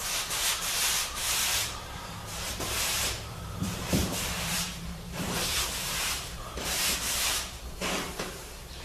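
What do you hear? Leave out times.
Hand-held finish applicator dragged across a sanded wood floor, spreading waterbase seal coat in a series of irregular swishing strokes.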